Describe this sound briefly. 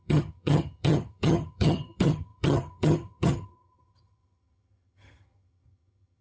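Nylon-faced mallet tapping a driver rod to push a valve guide deeper into a Kohler Courage cylinder head.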